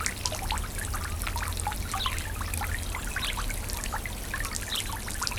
Latvia, Gārsene parish, at fountain